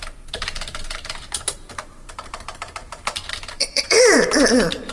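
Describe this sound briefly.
Computer keyboard typing: quick, irregular key clicks, from someone searching for something on screen.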